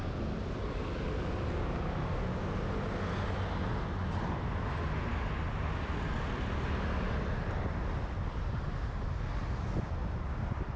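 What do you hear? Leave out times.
Steady low wind rumble on the microphone from riding a bicycle, mixed with the noise of street traffic.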